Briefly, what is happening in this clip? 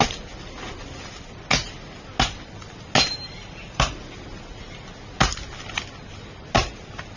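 Wood being chopped.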